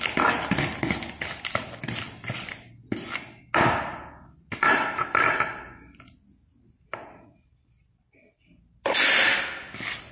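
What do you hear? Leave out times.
Broken slate pencil pieces clattering and crunching against each other in a tub as they are moved about, in about a dozen separate bursts.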